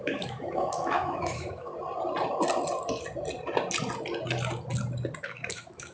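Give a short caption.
Close-miked eating of ramen noodles: wet chewing and mouth smacking, with many small sharp clicks.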